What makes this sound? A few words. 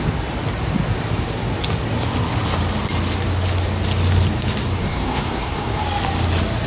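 cricket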